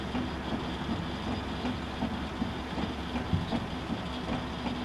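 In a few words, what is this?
metal lathe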